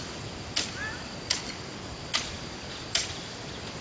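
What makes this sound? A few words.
tool strike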